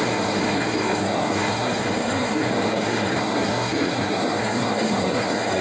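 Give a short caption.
Steady rushing noise of running aquarium equipment, with a faint high-pitched whine over it.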